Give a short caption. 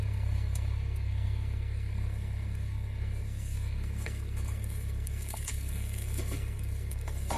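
A pan of fish curry on the stove under a steady low rumble.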